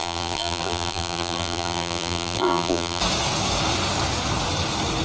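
Egg and drumstick-leaf omelette batter sizzling in hot oil in a black pan as it is poured from a ladle and spread out with it. The ladle clinks against the pan a few times, loudest twice about two and a half seconds in.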